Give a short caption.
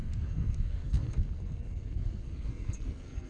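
Mountain bike rolling fast down a dirt singletrack: heavy wind rumble on the microphone over the tyres on the dirt, with scattered clicks and rattles from the bike over bumps.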